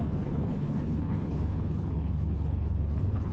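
Fishing charter boat's engine running steadily, a loud low drone.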